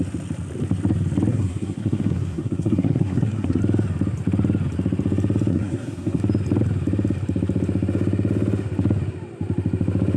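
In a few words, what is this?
motorcycle engine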